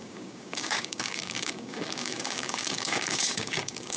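Crinkling of clear plastic sticker sleeves and bags being handled, starting about a second in and getting busier toward the end.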